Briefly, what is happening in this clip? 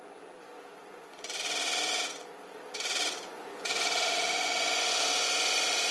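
Wood-turning tool cutting into a spinning wooden urn on a lathe, scraping a small groove.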